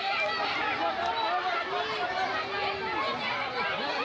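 A crowd of bystanders calling out over one another, many voices at once with no single speaker standing out.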